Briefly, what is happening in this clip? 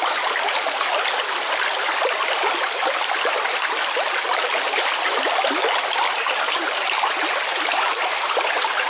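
Shallow stream babbling steadily, a dense even patter of small trickles and gurgles with no deep rumble.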